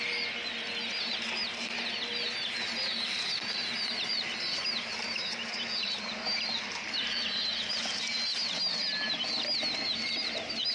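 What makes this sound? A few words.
chick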